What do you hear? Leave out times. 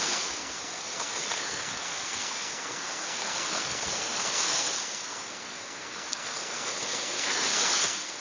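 Small waves washing up over wet sand at the shoreline.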